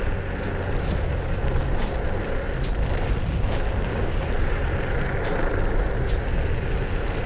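Steady rushing wind and road noise from riding an electric kick scooter downhill at speed, with wind buffeting the microphone.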